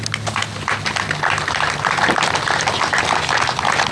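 An audience clapping: many irregular, overlapping hand claps, with a steady low hum underneath.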